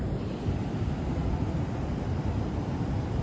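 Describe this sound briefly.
The Beas River in flood, muddy water rushing over boulders in a steady rush of noise.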